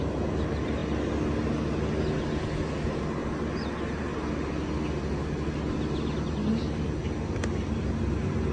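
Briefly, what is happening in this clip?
Steady low drone of an airplane's engines overhead, with a few faint bird chirps.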